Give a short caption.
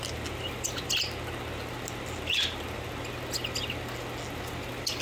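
Pet budgerigars giving short, high chirps and tweets at irregular intervals.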